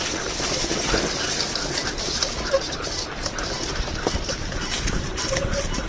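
A team of harnessed huskies running on a leaf-covered forest trail: a steady rustle and scuffle of many paws through fallen leaves, full of small clicks, with the rig rolling along behind them.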